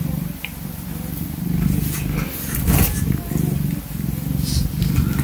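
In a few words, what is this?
cat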